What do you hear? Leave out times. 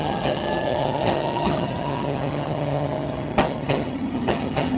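JR Kyushu 813 series electric train pulling away.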